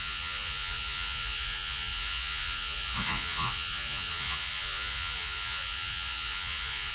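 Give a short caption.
K'nex ball machine running: its battery motor and plastic gears drive the chain lift with a steady whine and ratcheting rattle.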